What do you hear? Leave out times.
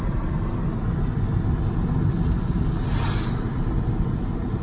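Car cabin road noise while driving on a wet road: a steady low rumble of tyres and engine.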